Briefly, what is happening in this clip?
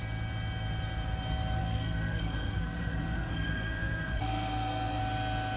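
Helicopter running close by: a steady turbine whine over rotor rumble, in several short stretches joined by abrupt cuts.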